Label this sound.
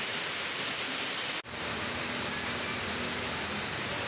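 background noise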